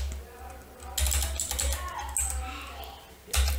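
Computer keyboard typing: irregular clusters of keystrokes, the loudest group near the end, over a steady low hum.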